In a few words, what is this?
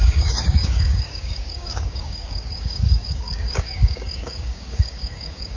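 insect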